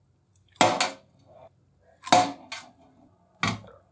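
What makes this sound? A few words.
gas torch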